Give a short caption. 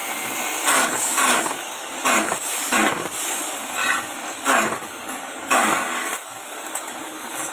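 Electric-motor-driven JG 25 chaff cutter running and chopping grass stalks fed in by hand: a steady whir, with short louder chopping surges each time a bunch of stalks goes through the blades, coming in clusters.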